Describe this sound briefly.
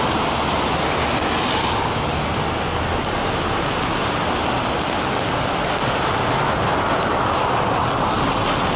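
Rain falling on an umbrella overhead, with traffic passing on the wet street.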